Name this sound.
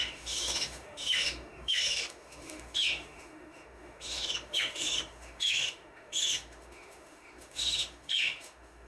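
budgie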